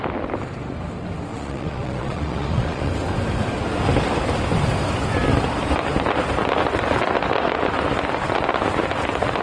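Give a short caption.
Fireworks display.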